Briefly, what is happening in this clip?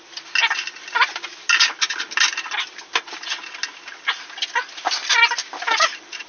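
Irregular sharp metal clinks and clicks of threaded rods, tube spacers and nuts being handled and fitted onto a metal mounting plate.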